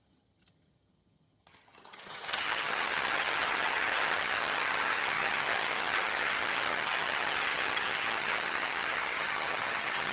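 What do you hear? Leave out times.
Audience applause.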